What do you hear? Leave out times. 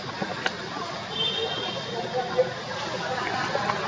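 Outdoor forest ambience.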